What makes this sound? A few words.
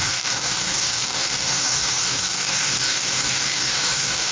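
faucet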